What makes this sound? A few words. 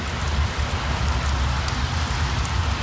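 rain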